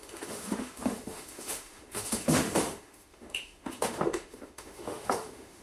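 Handling noise as an electric-vehicle battery charger is lifted out of a cardboard box and set on a table: cardboard rustling, and the charger's corrugated cables and case scraping and knocking in irregular bumps, the loudest about two seconds in.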